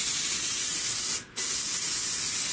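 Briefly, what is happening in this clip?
Aerosol can of spray adhesive hissing as it coats a felt lining piece, in four sprays with short breaks between them.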